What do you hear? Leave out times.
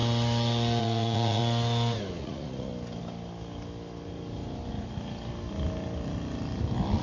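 A small engine running at a steady speed, its pitch dipping briefly and recovering several times.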